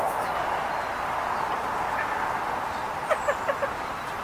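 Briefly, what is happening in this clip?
Steady outdoor background hiss with bird calls.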